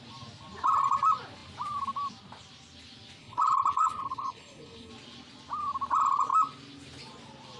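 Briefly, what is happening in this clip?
Zebra dove (perkutut) singing.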